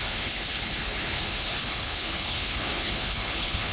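Southern Pacific 4449, a GS-4 class 4-8-4 steam locomotive, standing with a steady, loud hiss of escaping steam.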